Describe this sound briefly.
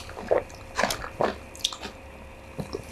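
Close-up chewing of stir-fried instant noodles, with irregular wet mouth clicks and smacks.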